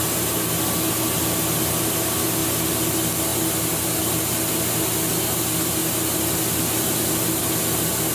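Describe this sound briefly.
Walter Helitronic Vision CNC tool grinder running its warm-up program: a steady machine hum with several steady tones.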